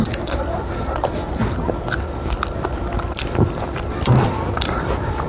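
A child chewing a mouthful of rice with soft, irregular mouth clicks and smacks, eating by hand, with one slightly louder knock about three and a half seconds in.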